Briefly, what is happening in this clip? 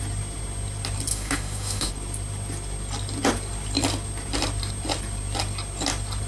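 Eating rice and chicken soup by hand: soft irregular chewing, lip-smack and mouth clicks, over a steady low hum.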